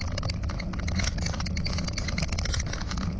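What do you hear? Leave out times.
Wind buffeting the microphone of a camera riding on a moving mountain bike, over the rolling of knobby tyres on a gravelly dirt road: a steady low rumble with a hiss on top.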